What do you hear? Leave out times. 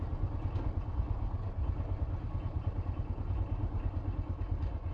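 Yamaha YBR125's single-cylinder engine running steadily under way, with wind rumble on the microphone.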